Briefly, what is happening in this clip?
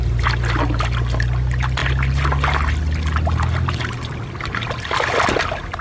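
Shallow muddy water splashing and sloshing as children wade through it and grope in it by hand, in irregular small splashes.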